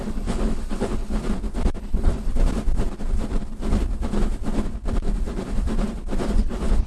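Steam locomotive S15 506, a two-cylinder 4-6-0, working hard up a steep gradient: its chimney exhaust beats pulse quickly over a steady low rumble.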